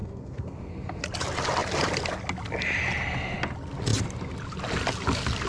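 Water splashing and sloshing against a fishing kayak's hull as a hooked drum is held and lifted at the side, with scattered clicks and knocks of gear on the hull and a burst of splashing about one and a half seconds in.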